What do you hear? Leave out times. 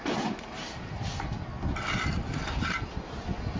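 Steel bricklaying trowel tapping and scraping on bricks and mortar, with a few sharp knocks, some of them ringing briefly like metal.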